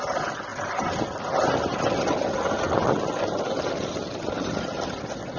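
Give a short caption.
Longboard wheels rolling on rough tarmac: a steady, uneven rumble.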